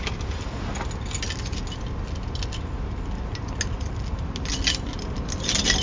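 Small metal pieces jingling in short bursts, once about one and a half seconds in, again near five seconds and most strongly just before the end, over a low steady hum.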